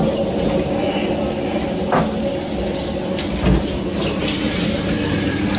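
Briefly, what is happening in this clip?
Cookware being handled.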